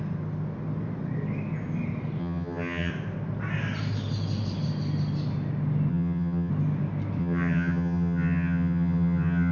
Risskov, Danmark - Birds singing in Mollerup Forrest
Birds singing in the forrest. Cars can be heard in the distance. It has just stopped raining, but it is still dripping a bit.
Recorded standing still using a parabolic microphone.
Risskov, Denmark, 19 June, ~14:00